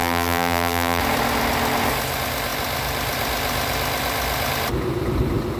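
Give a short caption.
Scania R truck's inline six-cylinder diesel engine idling steadily, heard from above the open engine bay.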